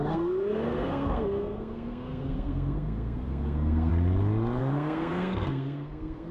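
Mercedes-AMG A45's turbocharged 2.0-litre four-cylinder engine accelerating hard. Its pitch climbs, drops sharply at an upshift about a second in, then climbs again through the next gear to a second upshift near the end.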